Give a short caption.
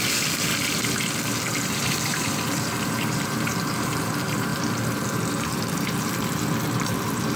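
Whole tilapia shallow-frying in oil in a pan, with a steady sizzle.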